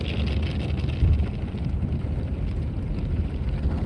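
Tunnel car wash's soft-cloth mitter curtain and wash water sweeping over the car, heard from inside the cabin as a steady low rumble and swish, with a brighter hiss in the first second or so.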